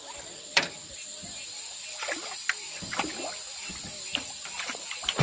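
A hooked catfish fighting at the surface beside an aluminium jon boat: light knocks and rattles, then a loud splash near the end as the fish thrashes.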